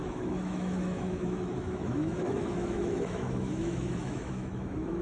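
Jet ski engine running at speed, its pitch rising and falling as it carves turns, over a steady engine hum and the rush of water and wind.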